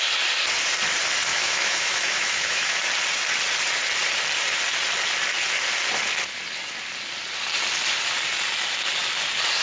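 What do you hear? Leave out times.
Chop steak in ketchup sauce sizzling on a preheated iron sizzle plate.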